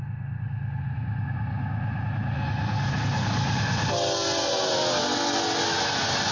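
Union Pacific GE diesel locomotives (C45ACCTE and C44ACCTE units) at the head of a fast intermodal train, their engine rumble and wheel noise growing louder as they approach and pass. A multi-note horn sounds about four seconds in for roughly two seconds, its pitch dropping slightly as the locomotives go by.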